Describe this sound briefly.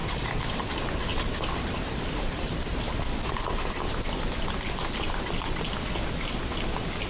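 Small dog licking yogurt from a plastic pot.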